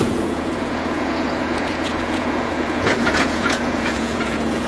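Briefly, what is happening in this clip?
JCB backhoe loader's diesel engine running steadily as the backhoe bucket digs and drags through brick demolition rubble, with bricks and broken masonry clattering and knocking several times.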